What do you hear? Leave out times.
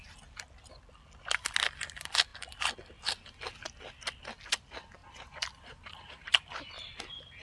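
Close-up mouth sounds of a man chewing a leaf-wrapped bite of red ant egg salad with fresh raw vegetables.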